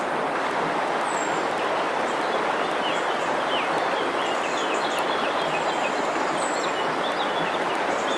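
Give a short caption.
Shallow river water flowing steadily over pebbles and rocks, with small birds chirping now and then above it.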